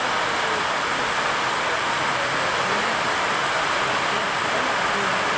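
Heavy monsoon rain falling steadily on a station platform and tracks, an even, unbroken hiss.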